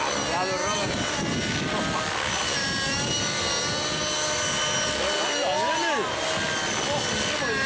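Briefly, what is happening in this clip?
Radio-controlled model helicopters flying aerobatics: a loud engine-and-rotor whine that rises and falls in pitch again and again as they manoeuvre, over a low rushing of rotor wash.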